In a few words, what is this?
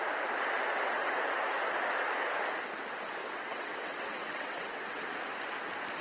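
river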